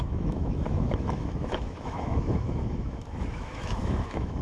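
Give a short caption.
Trek Slash 8 full-suspension mountain bike riding down a rocky trail: a steady rush of wind on the camera microphone over tyres rolling on loose stone, with frequent sharp knocks and rattles from the bike over the rocks.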